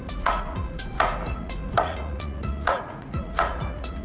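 Chef's knife slicing sausages on a wooden cutting board: seven even knocks of the blade on the board, about one every three-quarters of a second.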